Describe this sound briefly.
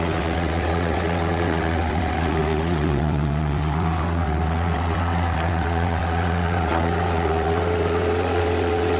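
Bobcat 773 skid steer loader's Kubota diesel engine running steadily at working speed as the machine drives about and pushes its bucket into dirt, a constant low drone with a steady higher tone over it.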